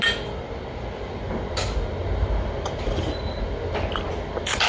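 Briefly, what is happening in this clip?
Small plastic makeup compacts and brushes clicking and clinking as they are handled on a tray.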